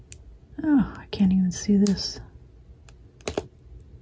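Foil trading-card pack wrapper being peeled apart in the hands, giving a few sharp crinkling clicks near the start and about three seconds in. A voice mutters briefly in between.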